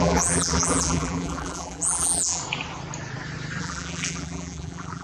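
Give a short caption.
Short, high-pitched squeaky calls, each rising and falling in pitch, in three bunches.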